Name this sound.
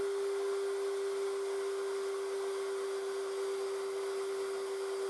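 CNC router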